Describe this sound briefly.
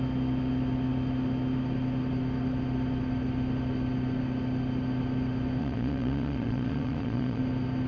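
Rotorway kit helicopter's engine and rotors droning steadily, heard from inside the cockpit: a constant deep hum that holds the same pitch throughout.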